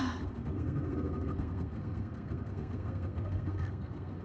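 Boat engine running steadily with a low drone, a short burst of noise right at the start.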